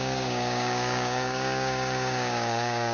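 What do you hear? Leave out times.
Best Green chainsaw running at speed and cutting into stacked firewood logs. Its pitch sags and recovers several times as the chain bites into the wood.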